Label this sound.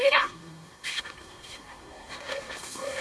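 vocal call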